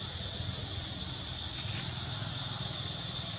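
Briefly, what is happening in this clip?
Steady chorus of insects trilling in a continuous high drone, with a low steady rumble underneath.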